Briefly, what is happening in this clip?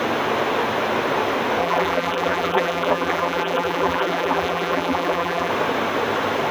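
A steady hiss of background noise with no distinct events.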